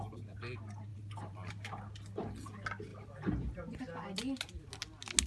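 Metal spoons clicking and scraping on plastic plates while people eat, over quiet voices and a steady low hum that stops about two-thirds of the way through. Sharp crinkles of a foil snack wrapper being handled near the end.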